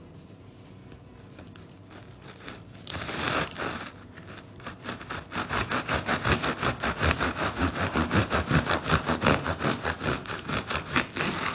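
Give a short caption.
Knife sawing through the hard crust of a semolina loaf: a crackle as the blade breaks into the crust.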